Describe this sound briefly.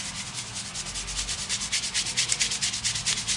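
Fingers scrubbing a shampoo-lathered scalp in a head massage.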